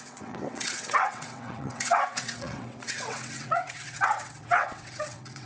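Leashed protection-training dog barking repeatedly at a decoy in bite work, about two sharp barks a second.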